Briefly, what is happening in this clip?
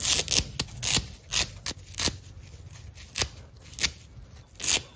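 Dry foam kitchen sponge being ripped apart by hand, a fast run of short crackling tears as the foam is pulled into small pieces.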